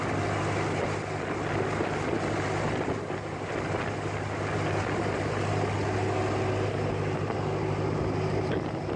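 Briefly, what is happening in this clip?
Boat engine running steadily under way.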